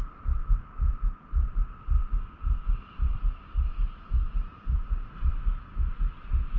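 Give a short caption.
Fishing reel being cranked through a steady retrieve.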